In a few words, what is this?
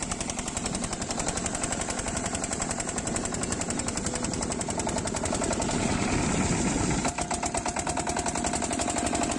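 diesel engine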